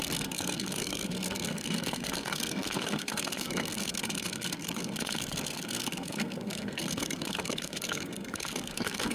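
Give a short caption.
Mountain bike being ridden hard over rough dirt singletrack, heard from the bike itself: a continuous, dense clatter of rattles and knocks from the frame, chain and camera mount, mixed with tyre and wind noise.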